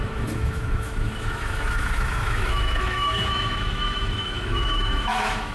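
Parked fire trucks' engines idling in a low, steady rumble, with a steady high-pitched whine over it that breaks off and returns, and a short hiss about five seconds in.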